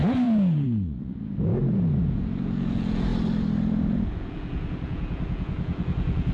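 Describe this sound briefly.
Sport motorcycles, including a Honda VFR and a Honda CBR, passing close by.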